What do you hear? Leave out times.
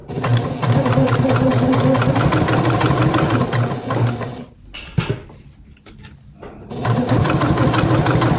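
Janome HD9 straight-stitch sewing machine stitching through layered quilting cotton, topstitching.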